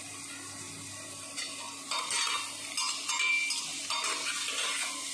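Metal ladle scraping and knocking against a pressure cooker as chopped tomatoes and vegetables are stirred, over a steady sizzle of frying; the stirring strokes begin about one and a half seconds in.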